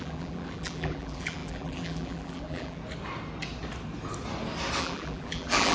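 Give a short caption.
Close-up eating sounds: chewing, lip smacks and wet squishing of noodles and curry eaten by hand.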